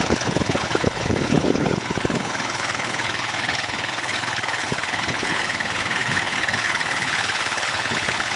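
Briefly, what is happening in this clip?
Motorcycle engine running steadily while riding along a dirt road, heard from the pillion seat, with a few louder surges of noise along the way.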